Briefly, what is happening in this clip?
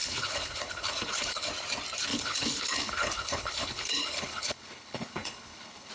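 Wire balloon whisk beating flour into egg batter in a ceramic bowl: a steady scraping stir with sharp clinks of the wires against the bowl.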